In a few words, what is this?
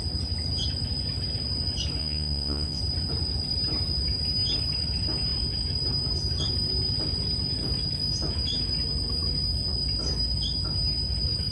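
insects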